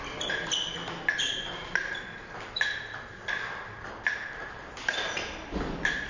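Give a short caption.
Table tennis rally.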